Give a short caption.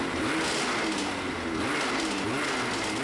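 Ski-Doo Summit X snowmobile's two-stroke engine running with the rubber track spinning freely off the ground. The engine speed wavers up and down slightly.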